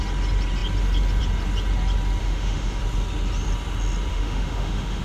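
Low, steady rumble of heavy loaded trucks' diesel engines running.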